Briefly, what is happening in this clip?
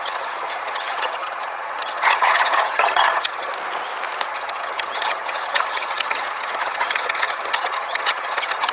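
Scattered small crackles and rustles.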